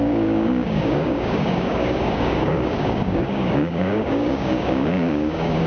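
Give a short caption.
Motocross dirt bike engine under hard racing load, revving up and dropping back again and again as the rider accelerates and shifts through the gears, heard from the rider's own bike.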